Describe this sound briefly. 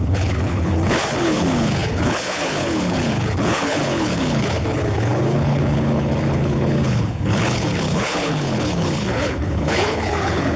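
Drag-race Chevrolet Camaro's V8 idling.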